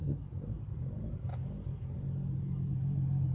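A car engine running steadily at idle, a low even drone. A short sharp click about one and a half seconds in.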